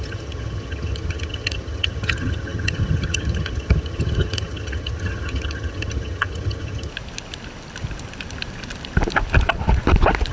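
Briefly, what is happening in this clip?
Muffled underwater sound heard through a camera's waterproof housing: scattered sharp clicks and a few low rumbles.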